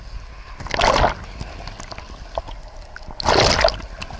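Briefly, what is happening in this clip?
Sea waves sloshing and splashing over a camera at the water's surface as it dips in and out of the water, with many sharp splashes and knocks.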